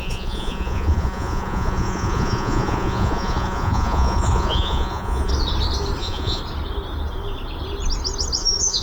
at My Garden Pond, Malvern, Worcestershire, UK - 6am. 24-3-22 Morning Sounds by the Garden Pond
The Mallard are visiting not nesting here this year. Humans pass by in cars and motorbikes and planes. An Airedale two houses away barks and the Mallard argue as usual.